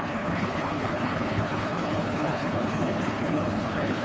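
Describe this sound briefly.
Flash-flood torrent of muddy water rushing through a street: a loud, steady rushing noise.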